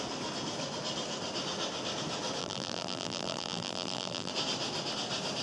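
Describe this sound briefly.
HO-scale model train running on layout track.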